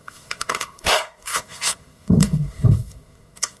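Hand-held Stampin' Up! Snow Flurry craft punch snapping down through paper: light clicks, then one sharp loud snap about a second in, followed by brief scraping and two dull knocks as the punch is handled.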